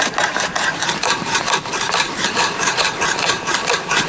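Hand drill boring into a wooden log: a run of irregular short clicks and creaks, several a second, as the bit cuts into the wood.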